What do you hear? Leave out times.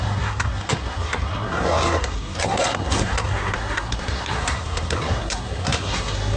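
Skateboard wheels rolling and carving through a concrete pool bowl.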